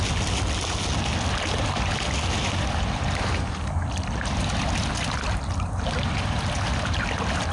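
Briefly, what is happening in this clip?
Water sloshing and trickling with small irregular splashes as mallard ducks swim and paddle on a pond, with no quacking. Under it runs a steady low rumble of wind on the microphone.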